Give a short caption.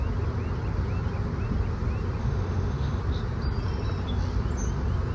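Steady buzzing of a large mass of honeybees around an opened nucleus hive.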